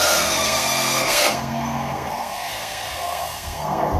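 iRobot Braava Jet 240 mopping robot running in wet mopping mode: a faint, steady mechanical hum from its drive and vibrating mopping pad, a little louder for the first second and a half.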